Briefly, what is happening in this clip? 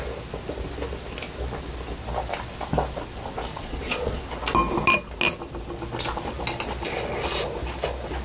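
Close-miked eating: a metal spoon and chopsticks clicking and scraping against a glass bowl and dishes, with chewing in between.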